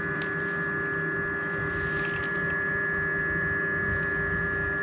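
Steady electrical hum made of several held tones, with a light click about a quarter of half a second in.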